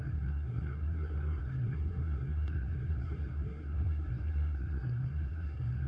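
Flight-deck noise of an Airbus A330-200 descending on approach: a loud, steady low rumble.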